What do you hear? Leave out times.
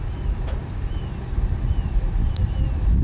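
Low vehicle rumble with wind buffeting the microphone.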